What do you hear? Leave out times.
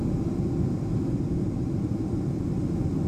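Steady low rumble of a Boeing 767-300ER airliner heard from inside the cabin, engine and air noise, with faint steady tones above it.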